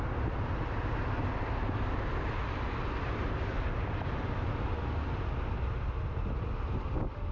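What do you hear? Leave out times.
Motorcycle on the move, with steady wind rush on the microphone over engine and road noise.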